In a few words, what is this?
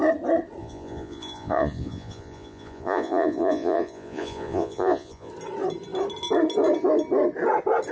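dog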